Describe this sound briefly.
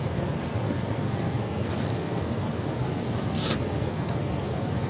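Shallow mountain stream trickling steadily over stones.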